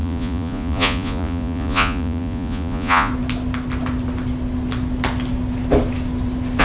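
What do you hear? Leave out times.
Peregrine falcon feeding on a quail carcass: scattered sharp clicks and snaps as its beak tears at the meat and bone.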